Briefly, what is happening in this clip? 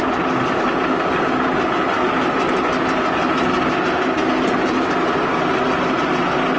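Concrete batching machinery running, a twin-shaft mixer with its skip hoist lifting the loading bucket: a loud, steady mechanical drone with a constant hum and a rapid, faint ticking over it.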